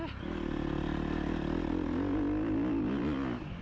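KTM motocross bike engine pulling under smooth, gentle throttle, its pitch holding steady, then rising and wavering a little before easing off near the end.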